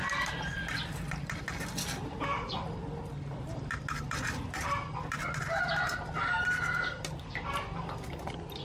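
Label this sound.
rooster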